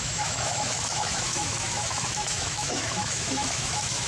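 Macaques swimming and climbing out of a pond: faint water movement and a few small squeaks and clicks over a steady low background rumble.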